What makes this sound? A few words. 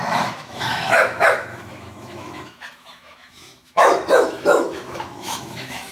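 dog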